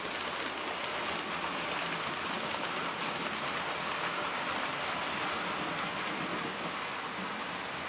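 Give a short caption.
Steady rushing noise of 00 gauge model trains running on the track.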